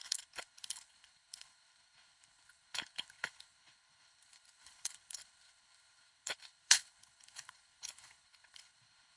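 Clear plastic film crinkling and tearing as tweezers and fingers pick at and squeeze green blobs on a mock acne-extraction pad, with scattered small crackles. One sharp pop about six and a half seconds in as a squeezed blob bursts.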